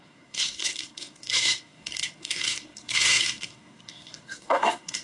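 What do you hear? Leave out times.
Gold sequins rattling and clinking as they are tipped out of a small jar into a paper shaker pocket, in a string of short, irregular rustling bursts with a few sharper clicks.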